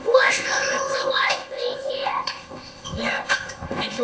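Children's voices, with spoons clinking against metal bowls a few times.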